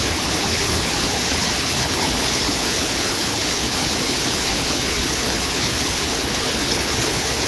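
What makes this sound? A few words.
rain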